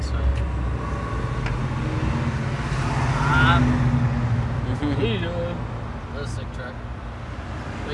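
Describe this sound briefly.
In-cabin drone of a 1993 Mazda Miata's four-cylinder engine and resonator-deleted exhaust while driving, with road and tyre noise.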